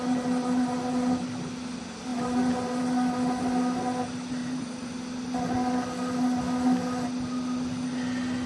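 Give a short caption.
Genmitsu PROVerXL 4030 V2 CNC router engraving MDF with a V-bit.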